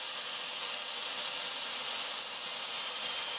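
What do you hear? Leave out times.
Helicopter turbine engine running steadily while the helicopter sits landed, heard from inside the cabin: a constant high-pitched whine over a rushing noise.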